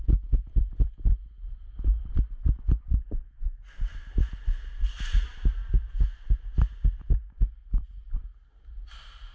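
Footsteps thudding close to a body-worn camera, about three to four a second and then slower and more spread out, thinning near the end.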